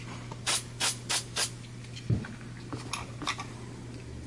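Four short hissing spurts of silicone spray in about a second, coating the nylon line, then a single low knock and a couple of faint clicks.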